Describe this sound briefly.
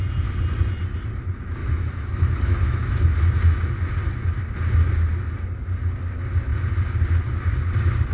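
Kawasaki motorcycle engine running steadily at road speed, with wind rushing over the camera.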